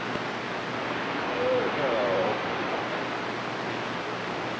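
CB radio receiving: a steady rush of static from the speaker, with a weak, distant voice breaking through the noise briefly about two seconds in.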